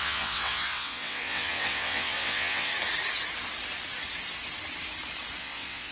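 HO scale Amtrak Talgo model train rolling along sectional track: a steady hiss from the wheels with a few faint clicks in the first half, fading as the train moves away.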